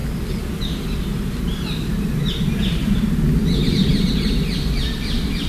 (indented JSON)
{
  "title": "cologne, stadtgarten, mittlerer weg, parkbank",
  "date": "2008-05-07 21:25:00",
  "description": "stereofeldaufnahmen im mai 08 - mittags\nproject: klang raum garten/ sound in public spaces - in & outdoor nearfield recordings",
  "latitude": "50.94",
  "longitude": "6.94",
  "altitude": "52",
  "timezone": "Europe/Berlin"
}